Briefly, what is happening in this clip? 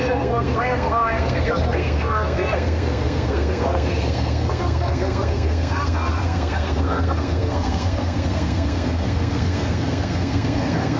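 A pack of 602 crate late model dirt cars racing, their crate V8 engines running together in a loud, steady drone.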